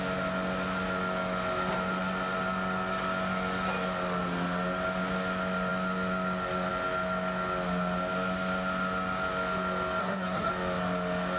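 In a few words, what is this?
diesel engine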